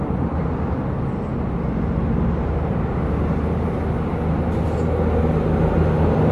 Modelia Occidental, Bogotá, Colombia - Av Cali, at 11.00am
Av Cali a las onces de la mañana avenida de tràfico pesado.